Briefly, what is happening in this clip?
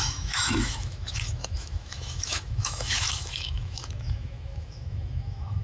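A young macaque chewing soft ripe fruit.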